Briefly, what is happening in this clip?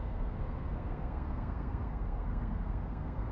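Car driving in city traffic: steady road and tyre noise over a deep rumble.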